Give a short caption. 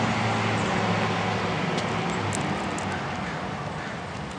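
Scattered clicks and rustles of a squirrel moving among and handling sunflower seeds close to the microphone.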